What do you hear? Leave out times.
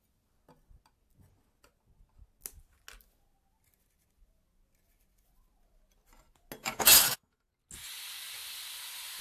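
Greenworks cordless drill running in short bursts as it bores holes into a pine block.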